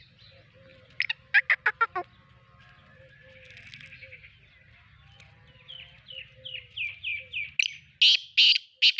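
Black francolin calling: a quick burst of about six loud, harsh notes about one and a half seconds in, then a run of short falling notes that grow louder, ending in four loud harsh calls near the end.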